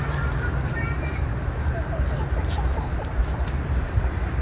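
Chickens faintly clucking, with short high rising chirps repeating about once a second, over a steady low rumble.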